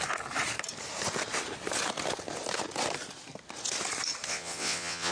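Packing material being pulled off a folding electric bike, crinkling and rustling in a run of irregular scrapes and crackles.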